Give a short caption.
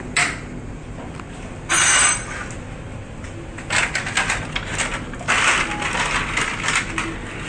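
Steel pans, lid and utensils clinking and clattering on a gas hob.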